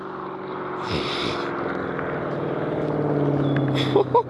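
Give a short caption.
Chrysler 300 SRT8's 6.1 L Hemi V8 on a cat-delete exhaust with long-tube headers.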